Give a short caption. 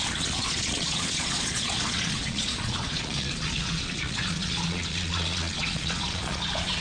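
Water running and trickling along a concrete storm-water drain, with many small splashes and clicks scattered through it.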